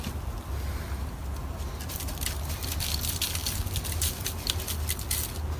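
Dry seasoning rub shaken from a plastic shaker jar onto raw chicken thighs: clusters of quick, quiet rattling shakes. A steady low hum runs underneath.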